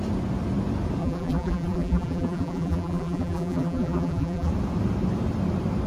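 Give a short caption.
Steady in-flight cabin noise of an Airbus A380-800: a deep, even rush of airflow and engine noise that holds at one level throughout.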